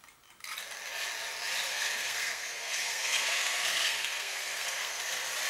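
Tri-ang model electric locomotive with carriages running on its track, its motor and wheels giving a steady whirr that starts about half a second in. The owner suspects slightly bad connections in its wiring and on the track are keeping it from running as well as it should.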